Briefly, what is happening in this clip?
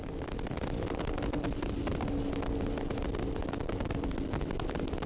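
Yamaha YZF-R1M's crossplane inline-four engine running at a steady cruise.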